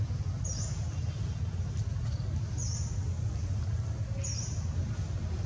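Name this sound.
bird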